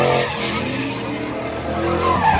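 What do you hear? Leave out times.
Pickup truck engine revving hard in repeated surges, rising and falling in pitch, as the truck is driven around an off-road dirt pit with its tyres sliding.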